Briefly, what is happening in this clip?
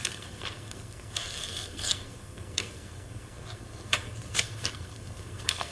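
Pen-style craft knife cutting through layered cardstock: irregular short scratches and sharp clicks as the blade is drawn along the edge.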